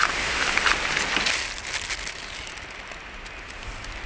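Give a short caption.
Plastic bags and food packaging crinkling and rustling as they are handled.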